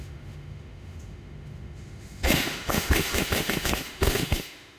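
A string of American Thunder firecrackers going off about halfway in: a rapid, uneven run of sharp bangs lasting about two seconds, then stopping.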